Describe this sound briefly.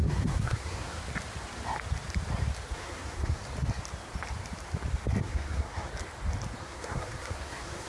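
Footsteps of a person walking along a lane.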